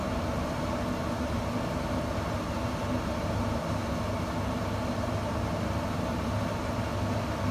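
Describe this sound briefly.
Camp Chef SmokePro pellet smoker's combustion fan running, a steady hum with a few held tones.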